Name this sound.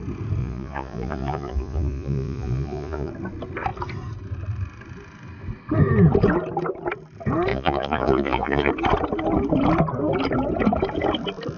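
scuba bubbles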